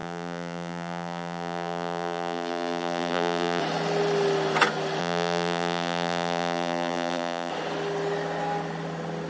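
Excavator diesel engines running while digging, the engine note rising and falling with the work. One sharp clank comes about halfway through.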